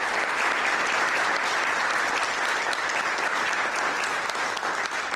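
Audience applauding steadily: a sustained round of clapping from many hands.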